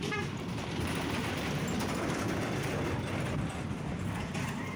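A motor vehicle passing on a gravel road, its running and tyre noise swelling to a peak about two seconds in and then fading.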